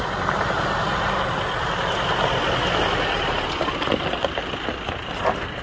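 Toyota Hilux pickup's engine running low and steady as it crawls up a rocky dirt track, with a few short knocks near the end.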